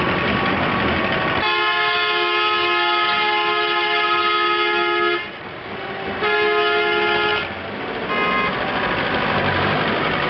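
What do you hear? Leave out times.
Farm tractors rolling slowly past with their engines running.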